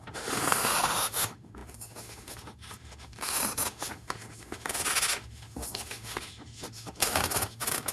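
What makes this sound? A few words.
scraping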